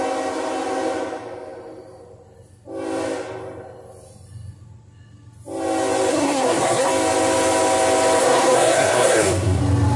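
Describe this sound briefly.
Norfolk Southern GE ES44AC diesel locomotive's air horn sounding a long blast, a short blast and another long blast, the closing part of the standard grade-crossing signal.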